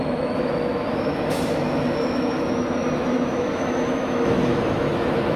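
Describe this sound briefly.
East Coast InterCity 225 train, with its Mk4 driving van trailer leading, running slowly along the platform.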